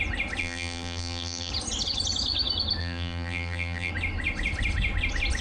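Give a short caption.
House wren singing.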